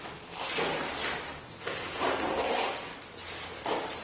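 Handling noise from a nylon backpack being moved and turned over on a table: a run of short fabric rustles and scrapes with light clicks from its zip pulls and strap fittings.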